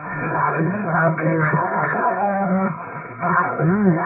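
An amateur radio operator's voice received over the air and played through a Malachite DSP SDR receiver. The speech is narrow and thin, with nothing above the receiver's voice filter, and has short pauses, one of them near the start and another about three seconds in.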